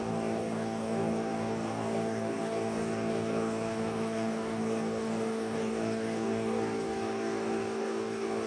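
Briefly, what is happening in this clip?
Vecoplan 35/8/2V wood chipper-shredder just started and running empty.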